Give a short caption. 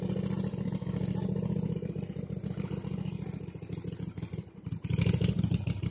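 John Deere 100 Series riding lawn tractor's engine running while driving through snow.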